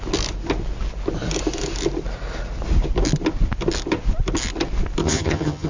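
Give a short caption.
Hand ratchet with a Torx 50 socket clicking in short repeated strokes as it works a threadlocked front seat-track bolt loose; the bolt is stiff because of the threadlocker.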